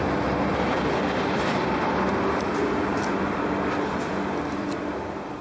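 Steady rushing background noise of a cruise ship cabin, with a faint low hum under it, typical of the ship's air-conditioning ventilation. It fades out near the end.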